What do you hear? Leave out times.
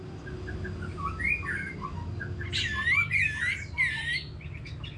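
Orange-headed thrush (anis merah) singing loudly: a varied run of whistled and warbled phrases, broken several times by bursts of fast rattling notes, over a steady low rumble.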